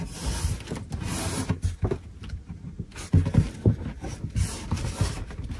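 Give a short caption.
Rubbing and scuffing with a few light knocks as a corner-trim shelf support, backed with double-sided mounting tape, is pressed onto a closet wall.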